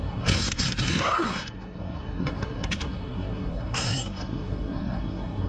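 Impact wrench run on a bolt at the back of a BMW front wheel hub for about a second, then winding down with a quickly falling whine. About 4 s in comes a short, bright metallic clink.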